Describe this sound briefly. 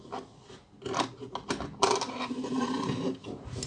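Hands handling Lego bricks and a rubber eraser: a few separate plastic clicks and knocks.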